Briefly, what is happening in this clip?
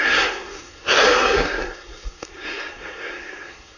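A man breathing heavily, out of breath from hiking up a steep slope: three long, hissing breaths.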